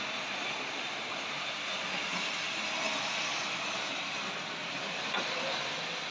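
Tri-ang OO-gauge model steam locomotive and coaches from the RS.37 set running on the layout's track, a steady running noise from motor and wheels. One sharp click comes about five seconds in.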